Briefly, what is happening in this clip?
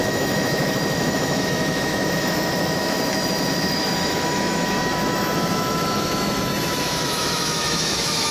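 Helicopter turbine engine and rotor heard from inside the cabin: a loud, steady rumble with a high turbine whine above it, as the helicopter lifts off.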